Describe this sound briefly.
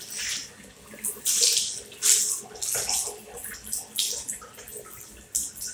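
Water from a Hyco push-button tap splashing into a small ceramic washbasin, uneven and fluctuating.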